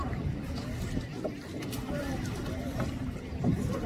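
Indistinct, distant chatter of several people with no clear words, over a steady low rumble of wind on the microphone.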